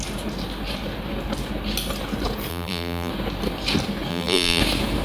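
Kitchen utensils and dishes clinking, light scattered clicks with one loud clatter a little past the middle that rings briefly.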